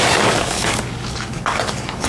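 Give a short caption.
Paper fast-food takeout bags crinkling and rustling in irregular bursts as food containers are taken out of them.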